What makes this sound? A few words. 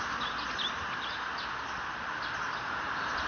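birds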